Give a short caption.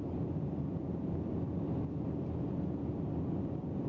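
Airbus A321 cabin noise while climbing out after takeoff: the steady rush of the jet engines and airflow, heavy in the low end, with a faint steady tone running through it.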